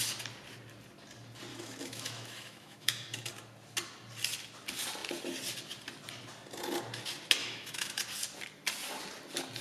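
Scissors making a series of short, sharp snips into folded paper, cutting a small slit into each point of the paper.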